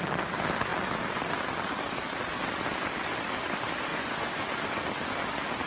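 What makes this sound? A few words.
rain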